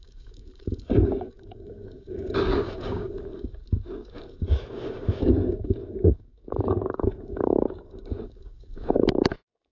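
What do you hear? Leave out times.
Muffled underwater sound heard through a camera housing.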